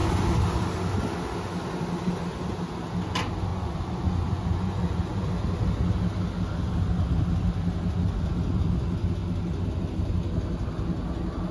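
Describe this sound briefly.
Chevrolet 400 small-block V8, breathing through headers and Flowmaster mufflers, idling steadily.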